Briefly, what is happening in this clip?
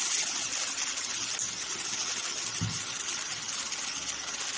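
A spice paste sizzling in hot oil in a metal karai, a steady hiss, with a few sharp scrapes and taps from the metal spatula stirring it.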